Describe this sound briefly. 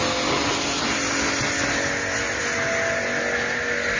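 Electric pressure washer running steadily, its motor humming under the hiss of the water jet as it sprays a scooter's engine parts around the fuel injector.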